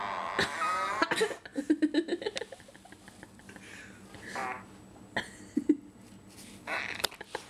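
Fart sounds from a phone's fart-sound app, played several times as a border terrier noses at the towel the phone lies in. The first is the longest, about a second and a half with a wavering pitch, followed by shorter ones. Between them are quick snuffling clicks and towel rustling from the dog.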